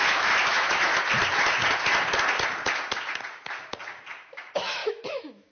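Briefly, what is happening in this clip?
Audience applauding in a hall, starting suddenly and loud.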